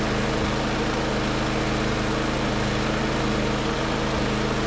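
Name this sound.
lawn mower engine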